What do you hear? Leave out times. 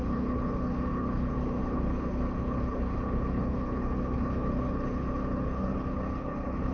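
ATV engine running at a steady cruising speed while riding along the road, a constant drone with a steady high whine over it.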